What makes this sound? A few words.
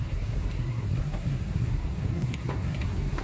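car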